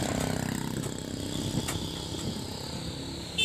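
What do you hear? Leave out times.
Vehicle on the move: steady engine and road noise from a moving vehicle.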